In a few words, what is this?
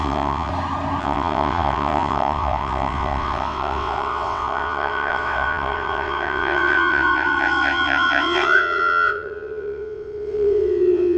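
siren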